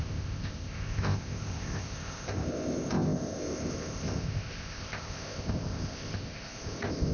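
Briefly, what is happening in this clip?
Steady low rumble of a moving vehicle's interior, with rattles and scattered clicks and knocks.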